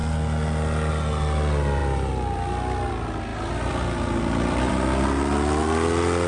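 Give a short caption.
Paramotor engine and propeller droning as the powered paraglider flies low past.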